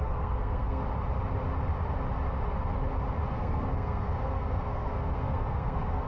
lignite mine, near Mariánské Radčice / Bílina, Tschechien - open pit drone
constant sounds from conveyers and excavators at the open pit, around midnight (Sony PCM D50, Primo EM172)
Bílina, Czechia, 23 September, 00:10